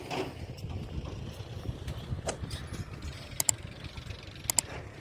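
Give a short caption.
Diesel engine running.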